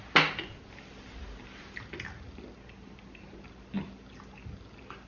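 A person eating close to the microphone: scattered mouth smacks and clicks. The sharpest comes about half a second in, with a few fainter ones after it.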